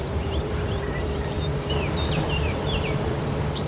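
A flying insect buzzing steadily at one even pitch, with a few short, high, falling bird chirps scattered over it.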